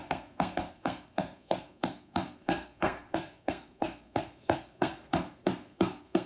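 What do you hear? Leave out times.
Wooden drumsticks striking a rubber drum practice pad in a snare-drum exercise.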